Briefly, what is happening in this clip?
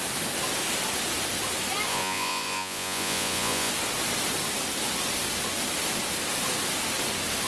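Pumped water of a FlowRider wave machine rushing steadily up the ride surface.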